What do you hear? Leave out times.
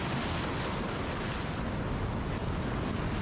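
Ocean surf washing and foaming around the wader, with heavy wind buffeting on the microphone; a steady, even rush of noise.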